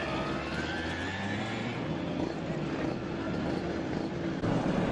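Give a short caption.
Several small motorcycles (motorizadas) running in a group, their engines revving up and down as they ride past.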